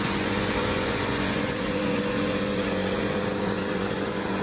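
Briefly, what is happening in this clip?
Freshly restored Lawn-Boy 6255 'bricktop' mower's two-stroke engine running at a steady speed.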